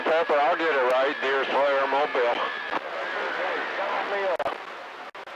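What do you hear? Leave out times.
Voices coming over a CB radio receiver, garbled and warbling too much to make out, cutting out completely for short moments several times.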